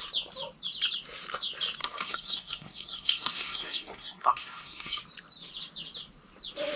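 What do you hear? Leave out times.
Chickens: many short high peeps throughout.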